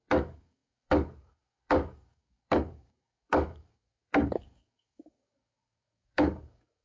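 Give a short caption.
Repeated heavy blows on a timber girt, driving it into its joint in a wall post.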